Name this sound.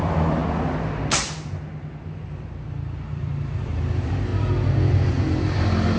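air rifle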